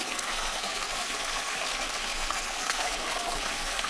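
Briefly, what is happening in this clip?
Small stream flowing: a steady, even rush of running water that does not change.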